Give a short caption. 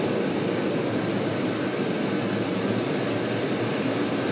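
HTC planetary floor grinder grinding a fine-floated concrete slab for a polished-concrete finish, a steady drone from its motor and the grinding heads on the concrete, with the dust extractor running on its hose.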